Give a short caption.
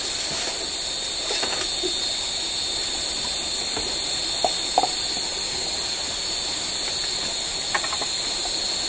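Steady high-pitched hiss of background ambience.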